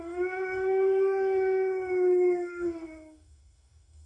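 A man's long, loud wail, one held note of about three and a half seconds that drops a little in pitch as it trails off.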